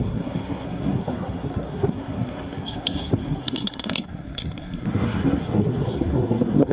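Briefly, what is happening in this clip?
Wind buffeting the microphone: a low, gusting rumble that rises and falls.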